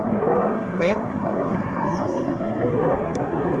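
Steady background rumble of distant engine noise that runs on without change, with a single spoken "okay" about a second in.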